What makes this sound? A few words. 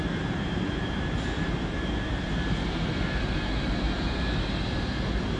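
electric train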